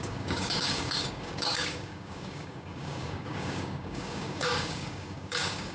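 Hands rubbing and pressing a dry, crumbly besan and powdered-sugar mixture in a stainless steel plate, with about six sharp metallic clinks on the steel that ring briefly, the loudest about four and a half seconds in.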